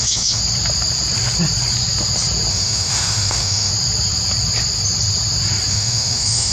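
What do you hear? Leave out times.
Insects droning steadily at a high pitch.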